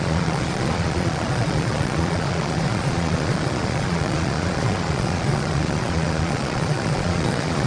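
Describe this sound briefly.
Paint spray gun hissing as it lays on the colour coat.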